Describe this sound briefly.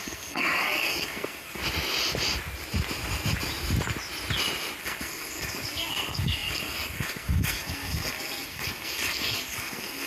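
Footsteps and camera handling of someone walking across grass.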